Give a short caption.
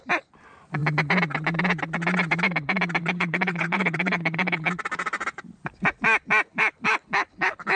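A duck call blown hard by a hunter in the blind to coax circling ducks in.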